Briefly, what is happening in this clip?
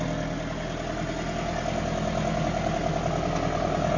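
Four-cylinder diesel engine of a generator set running steadily.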